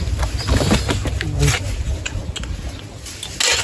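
Handling noise from a phone and its cardboard box being picked up and turned over in the hands: light rustling and small taps, with one short, loud rustle or scrape near the end.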